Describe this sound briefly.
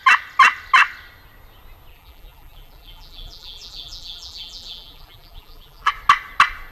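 Hen turkey calling worked on a friction pot call with a striker.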